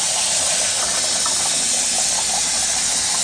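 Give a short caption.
Kitchen tap running into a stainless steel saucepan of rice in two long, steady stretches, filling it for rinsing. Before and between these, the rinse water is poured off from the pot into the steel sink, an uneven splashing that is quieter than the tap.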